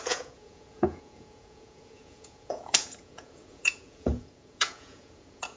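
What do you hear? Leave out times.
Handling of a glass dropper bottle of face ampoule: a string of small sharp clicks and taps from the dropper and cap, with two dull knocks as the bottle touches the table.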